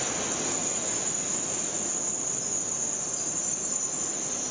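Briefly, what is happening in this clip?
N700S Shinkansen train gliding in along the platform and braking toward a stop.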